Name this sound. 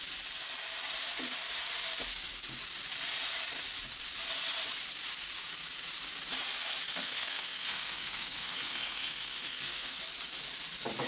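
frying burger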